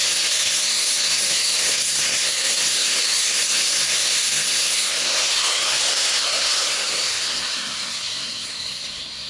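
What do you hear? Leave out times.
Handheld angle grinder grinding a steel plate: a loud, steady hiss of the disc on metal over the motor's whine.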